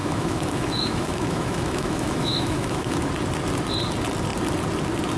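Steady rush of flowing river water, with faint scattered ticks of water. A bird's short high call repeats about every second and a half.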